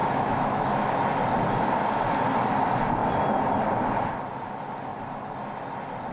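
BMW X3 M40i driving at speed: steady tyre and road noise with a low engine hum, becoming quieter about four and a half seconds in.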